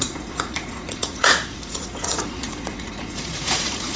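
Handling of a small plastic candy toy: scattered light plastic clicks and one sharp knock about one and a half seconds in, then faint rustling near the end.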